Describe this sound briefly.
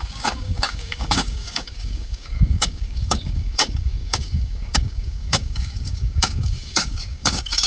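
A short-handled metal hand tool chipping and scraping at stones and packed dirt.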